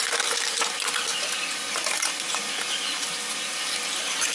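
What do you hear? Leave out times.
Scissors cutting thin cardboard while the cardboard is bent, folded and handled: irregular bunches of snips, crackles and scrapes with short pauses between.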